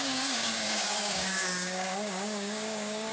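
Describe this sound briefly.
Rally cars driven hard through a corner in three separate passes that cut in abruptly: engines revving high, the pitch dropping on braking and climbing again through the gears, with tyres squealing. The last car is a Peugeot 207 S2000.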